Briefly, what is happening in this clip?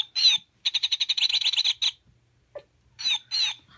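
Sound chips in squeezable plush animal toys playing recorded animal calls.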